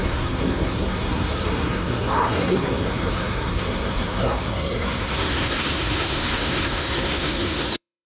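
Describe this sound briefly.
Steady low rumble of traffic and idling vehicles around a taxi stand.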